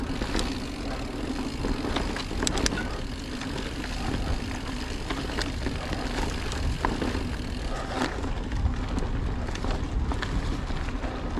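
Mountain bike being ridden along a dirt trail: a steady low rumble of wind and tyre noise, with scattered sharp rattles and clicks from the bike.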